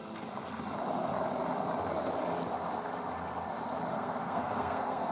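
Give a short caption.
Hand-held immersion blender running steadily, puréeing a thick cauliflower-and-egg batter.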